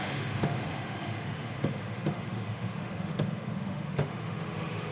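Metal tweezers picking and scraping at a phone's frame to clear old display glue, making about five small sharp clicks, over a steady low background rumble.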